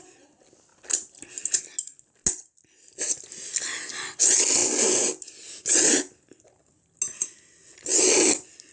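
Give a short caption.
A child slurping instant black-bean-sauce noodles in about six loud, noisy slurps, with metal chopsticks clicking against a ceramic bowl between them.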